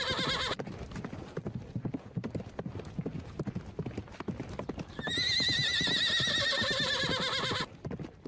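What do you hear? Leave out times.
Horse hooves clip-clopping in a quick steady run.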